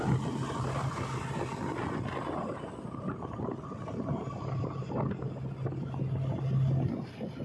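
JCB 3DX backhoe loader's diesel engine running as the machine drives past, a steady low drone that drops away about two seconds in, comes back and ends about seven seconds in.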